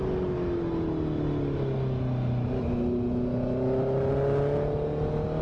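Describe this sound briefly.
Honda CB650R's inline-four engine through an aftermarket SC Project-style full exhaust system, under way on the road.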